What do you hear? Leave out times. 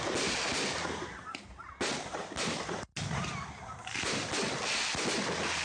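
Fireworks going off close by.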